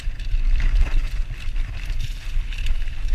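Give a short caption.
Mountain bike riding a dirt forest singletrack: a steady rumble of wind buffeting the camera microphone, with tyre noise on dirt and scattered knocks and rattles as the bike goes over bumps.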